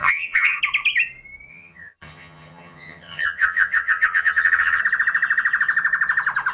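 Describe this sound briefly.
White-rumped shama (murai batu) singing loudly.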